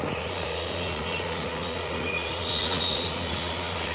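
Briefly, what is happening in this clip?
Link-Belt Sumitomo LS-3400 long-reach excavator's diesel engine running steadily under load as it digs river mud with its bucket.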